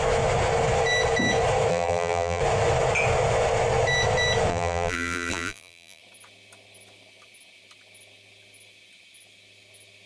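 A preheated electric 3D vacuum sublimation heat press humming steadily, with a few short high beeps in pairs and brief handling knocks as its lid is opened. About five and a half seconds in, the sound cuts off suddenly and leaves near silence.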